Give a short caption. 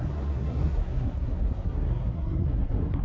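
Wind buffeting the microphone on a Skeeter bass boat running across a choppy lake, over the steady rush of the hull through the water and the outboard motor underneath.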